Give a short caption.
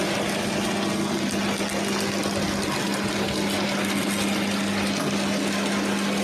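N gauge Graham Farish model diesel locomotives running with freight wagons: a steady whir of small electric motors and wheels on track.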